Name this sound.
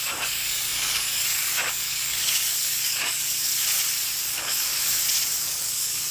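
pressure washer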